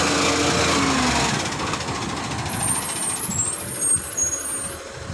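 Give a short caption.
Side-loading garbage truck's engine running as it moves along the kerb.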